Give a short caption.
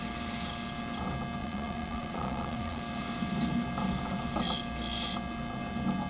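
Muffled steady hum of a sportfishing boat's engine, with three short bursts of high clicking or rattling.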